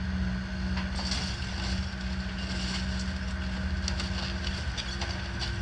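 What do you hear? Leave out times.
John Deere compact excavator's diesel engine running steadily while it crushes and splinters the wooden framing of a mobile home. Scattered cracks and crunches.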